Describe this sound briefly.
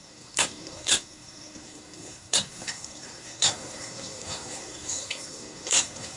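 Close-up mouth sounds of a person eating boiled pork, mustard leaves and rice by hand.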